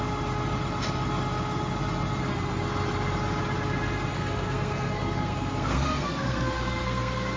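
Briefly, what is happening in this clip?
Ford New Holland 8340 tractor's diesel engine running steadily at low revs.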